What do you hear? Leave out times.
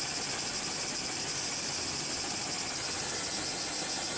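A few light clicks and several louder knocks as a steel blade is handled and clamped on a wooden bench.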